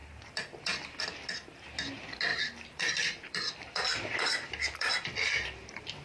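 Metal fork clinking and scraping against a plate as noodles and chicken are picked up, a quick run of taps and short scrapes that stops about five and a half seconds in.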